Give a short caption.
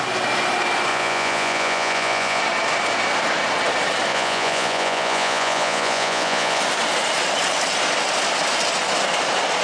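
Freightliner container freight train passing, a long rake of loaded intermodal container wagons giving a steady noise of wheels running on the rails.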